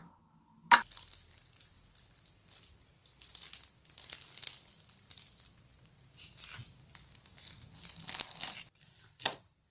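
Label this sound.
slime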